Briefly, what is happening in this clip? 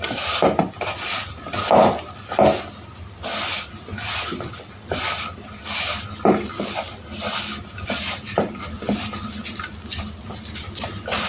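A hand kneading a mashed potato and arrowroot filling in a ceramic bowl: irregular soft squishes and light knocks against the bowl.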